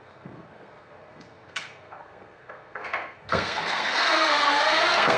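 Cordless drill-driver running for about two seconds as it drives a fastener through a wooden hold-down block, its pitch sagging under load, after a few light knocks as the block is set in place.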